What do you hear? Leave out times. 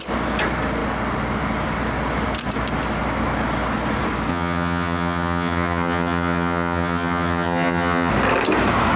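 Metal hooks and buckles of a wheel-lashing strap rattling and clinking.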